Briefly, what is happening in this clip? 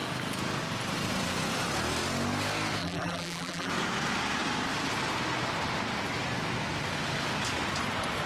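Street traffic going by.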